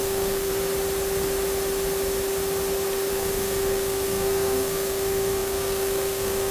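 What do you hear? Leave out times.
A steady single tone near 400 Hz from a loudspeaker sealed inside a thin 22-gauge metal box lined with foam. The box walls are being driven in antiphase by magnet-and-coil exciters, fed from microphones inside the box, to cancel the tone.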